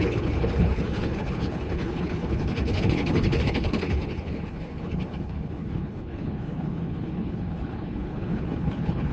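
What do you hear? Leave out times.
Automatic car wash heard from inside the car: a loud, steady rumble of the wash machinery with water and foam spraying against the windows.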